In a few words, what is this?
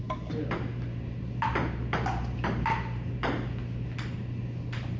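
table tennis ball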